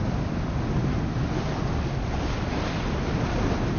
Lithuania, Nemeiksciai, at the dam
spring waters are furiuos